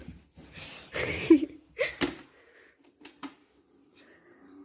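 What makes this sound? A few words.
toy vacuum cleaner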